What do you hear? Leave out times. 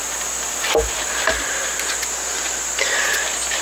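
A knife cutting and trimming chips out of a notch in a green stick: a few short sharp clicks.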